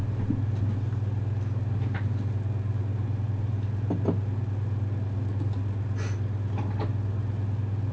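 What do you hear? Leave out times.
A steady low hum, with scattered faint clicks and small knocks over it.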